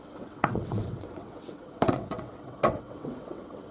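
A large metal pot lid being set over an earthenware cooking dish: a few short, sharp knocks, the loudest about two seconds in.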